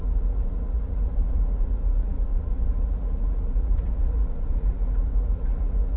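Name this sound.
car engine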